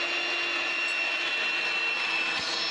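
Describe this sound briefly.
Electric hand mixer running steadily at speed, its beaters whisking eggs and sugar in a glass bowl: a constant motor whine over the churning of the batter.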